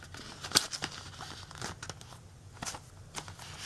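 Plastic Blu-ray case and cardboard slipcover being handled: scattered clicks and scraping rustles, with a louder scrape near the end.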